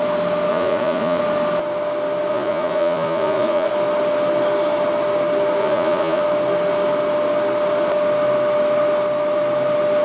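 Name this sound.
hammer and anvil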